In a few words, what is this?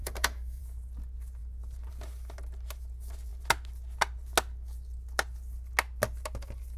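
laptop cover clips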